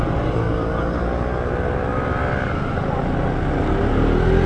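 KTM RC sport bike's single-cylinder engine pulling under acceleration, its pitch climbing gently twice, over a steady rumble of wind and road noise.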